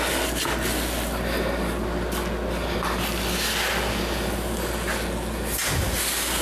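Wet castable refractory being tamped into a furnace mould with a stick and a hammer: a few scattered knocks and short scraping noises.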